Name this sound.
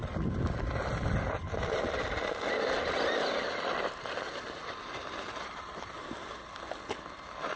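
RC car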